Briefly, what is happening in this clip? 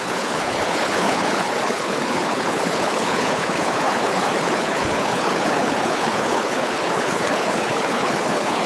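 Shallow river riffle.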